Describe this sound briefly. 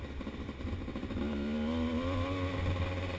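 Dirt bike engine heard from the bike the rider sits on, its pitch rising and falling with the throttle and gear changes.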